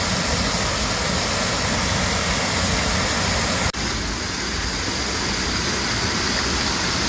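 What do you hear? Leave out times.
Steady rush of water cascading over a low concrete weir into a rocky pond.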